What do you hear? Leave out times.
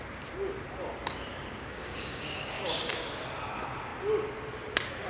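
Badminton rally.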